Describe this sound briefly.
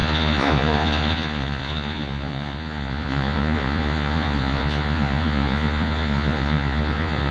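Diesel engine of an ACE mobile crane running steadily while it holds a load on its hook.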